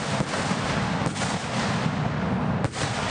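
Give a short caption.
Aerial firework shells bursting in a rapid, near-continuous barrage: dozens of overlapping bangs and crackles.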